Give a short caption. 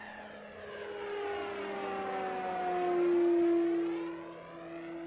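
Electric-powered Hangar 9 Fun Scale P-47 Thunderbolt RC warbird flying two passes on 6S with a 12x8 propeller.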